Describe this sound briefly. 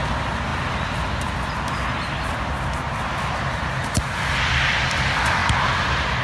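Soccer ball being kicked and touched.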